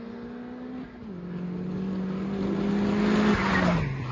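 Convertible car driving past: its engine note grows louder as it approaches, peaks about three and a half seconds in, then drops in pitch as it goes by and fades.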